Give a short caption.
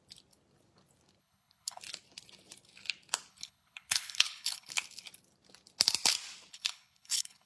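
Crackling and snapping of langoustine shells being cracked and peeled apart by hand, close to the microphone, mixed with biting and chewing of the meat.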